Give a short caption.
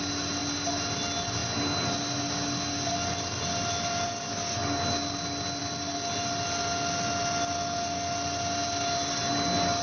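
High-speed CNC milling machine cutting aluminium sheet: the spindle whines at a steady high pitch over a hiss of cutting.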